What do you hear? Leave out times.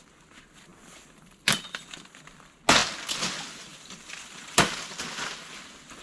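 Knife or machete chopping rattan stems and stripping off their spiny sheath: sharp, irregular cracks, with rustling and snapping of the cut stems and leaves in between.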